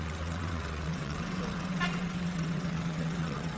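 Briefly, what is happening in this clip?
Outdoor roadside sound of vehicle engines and road traffic, with indistinct voices in the background.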